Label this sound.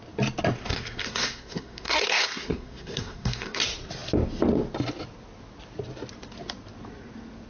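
masking tape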